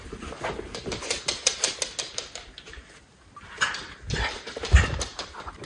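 Miniature schnauzers' claws clicking rapidly on a hard floor as they run, then a couple of dull thumps about four and five seconds in as they romp with toys.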